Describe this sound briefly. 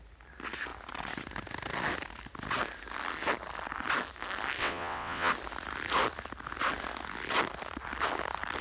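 Footsteps crunching in snow at a walking pace, a continuous run of short scraping crunches.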